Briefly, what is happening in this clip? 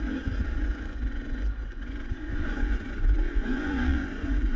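KTM dirt bike engine revving up and down as the bike climbs a steep, rocky single-track trail, its pitch rising and falling with the throttle. Knocks from the rocky ground and a steady low rumble run under it.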